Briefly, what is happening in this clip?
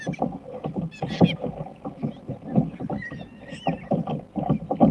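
A sit-on-top kayak being paddled with a double-bladed paddle: water splashing from the strokes and slapping against the hull in many short, irregular knocks. Faint voices of swimmers come through now and then.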